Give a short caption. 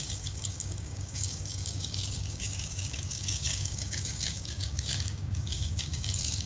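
Iron filings shaken from a small plastic container, a faint rapid rattling and pattering of grains falling onto a paper-covered board.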